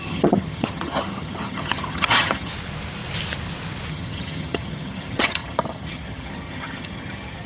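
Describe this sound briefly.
A few sharp knocks or cracks.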